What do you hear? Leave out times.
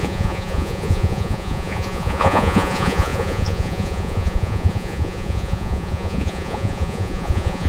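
A river running fast over rocks.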